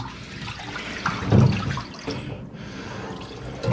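Cloudy rinse water being poured off a pot of washed sushi rice, a steady pour and splash, with a knock about one and a half seconds in.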